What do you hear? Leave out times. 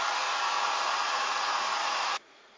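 Hair dryer blowing steadily, with a faint steady whine under the rush of air.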